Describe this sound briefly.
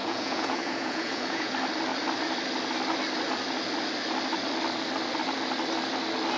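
Steady aircraft cabin noise heard from inside the passenger cabin: engines and rushing air blend into an even roar with a steady low hum, unchanging throughout while the plane flies its landing approach.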